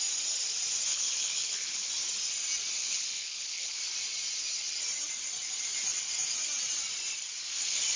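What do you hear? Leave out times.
Angle grinder with a polishing pad working along the edge of a granite slab: a steady, high-pitched hiss of pad on stone, easing off briefly a couple of times.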